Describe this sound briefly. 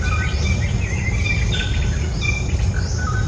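Birds chirping and calling in short, repeated notes, over a steady low background rumble.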